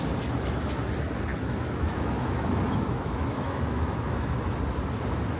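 City street traffic: cars driving past close by through an intersection, over a steady low rumble of surrounding traffic.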